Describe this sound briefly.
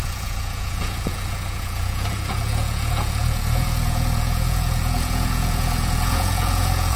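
JCB backhoe loader's diesel engine running steadily as the machine works.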